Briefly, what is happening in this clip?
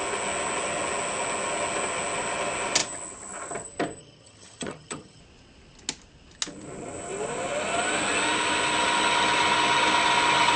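VFD-driven metal lathe spinning up with a rising whine and running steadily, a file stroked over the turning threaded bolt in faint regular strokes.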